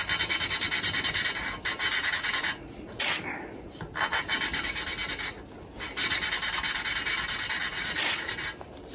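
A valve being lapped into the aluminium cylinder head of a Honda F20C engine with a suction-cup lapping stick: the stick is spun quickly back and forth between the palms, grinding the valve face against its seat with lapping paste in a fast, dry rubbing. The rubbing comes in runs, broken by several short pauses.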